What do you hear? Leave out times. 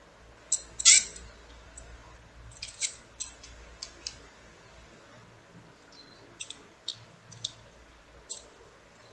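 Plastic macaron rotating-and-sliding bead puzzle ball being twisted and slid by hand: irregular sharp plastic clicks, some in quick clusters, as its parts turn and snap into place.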